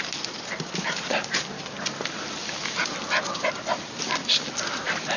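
Small dog panting faintly, with scattered short scuffs and clicks.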